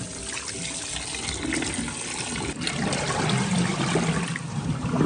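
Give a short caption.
Tap water running and splashing over blanched pig's trotters as they are rinsed clean of the scum from blanching.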